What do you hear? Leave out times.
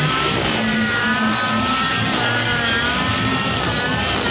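Nitro-engined radio-controlled helicopter flying 3D aerobatics: a high engine whine with its pitch wavering up and down as the load changes.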